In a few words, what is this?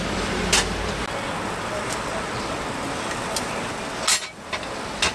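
tongs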